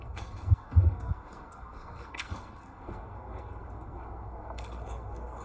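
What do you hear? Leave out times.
A man biting into a fried chicken wing coated in thick hot sauce and chewing it.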